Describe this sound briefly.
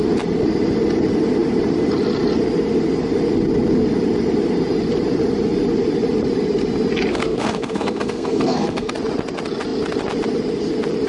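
Steady low rumble of airflow and engines inside an Airbus A300-600 cockpit on final approach.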